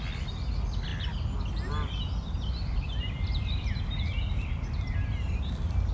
Soundscapes > Nature
A recording at RSPB Sandwell Valley, Birmingham. Morning.
ambience, birds, field, recording, rspb